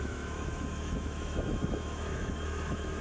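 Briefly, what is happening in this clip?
Motorcycle engine running steadily while riding along a road, at an even level throughout.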